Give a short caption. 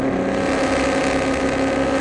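Holley-carbureted 351 Windsor small-block Ford V8 in a BMW race car, heard from the cockpit at racing speed.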